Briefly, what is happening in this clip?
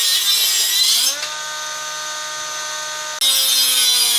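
A Makita cordless impact driver driving screws into pine in five short bursts.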